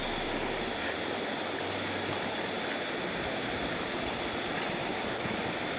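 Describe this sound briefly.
River water flowing: a steady, even rushing noise that does not change.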